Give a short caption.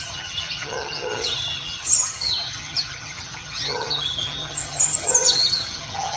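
Mixed small aviary finches and canaries chirping and calling together: many quick high chirps and whistled glides, with lower call notes in short repeated runs throughout.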